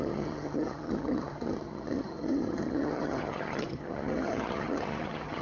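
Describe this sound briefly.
Dirt bike engine running under way, its pitch rising and falling as the throttle opens and closes.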